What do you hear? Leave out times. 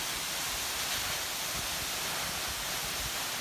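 Waterfall plunging onto rocks and a shallow pool: a steady, dense hiss of falling water, with occasional short low buffets of wind on the microphone.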